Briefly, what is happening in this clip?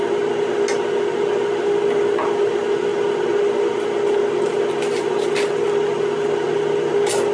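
Arc welding on steel: a steady electrical hum with scattered sharp crackles and clicks, bunched in short runs.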